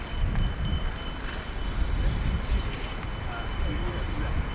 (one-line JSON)
{"title": "South Station Road, Shanghai - on the road", "date": "2013-11-27 12:54:00", "description": "Bells, Bells are the voice prompts from riding a bicycle to make recycling, Traffic Sound, Binaural recording, Zoom H6+ Soundman OKM II", "latitude": "31.21", "longitude": "121.49", "altitude": "11", "timezone": "Asia/Shanghai"}